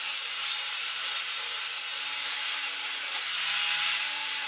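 Steel knife blade rubbed back and forth on a wet sharpening stone: a steady, even scraping hiss.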